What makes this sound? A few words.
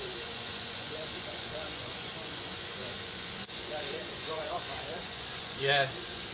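insects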